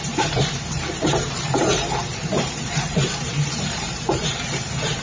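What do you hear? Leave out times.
Wooden spatula stirring and scraping sliced okra and onions in a nonstick frying pan, with irregular knocks against the pan over a light sizzle of the vegetables frying in oil.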